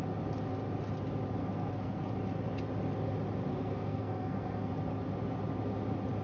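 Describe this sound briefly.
Steady cabin drone of a Bombardier CRJ700 climbing out after takeoff: its rear-mounted General Electric CF34 turbofans and rushing air make a constant low hum with several steady tones above it.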